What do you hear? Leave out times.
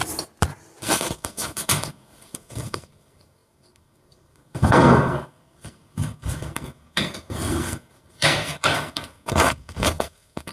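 Irregular knocks, scrapes and rubbing of handling, from hands moving flexible hoses and pipe fittings under a jacuzzi bath tub.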